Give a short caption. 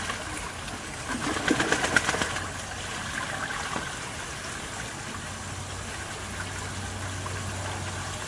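Domestic ducks splashing and dabbling in a shallow tub of water, faint overall.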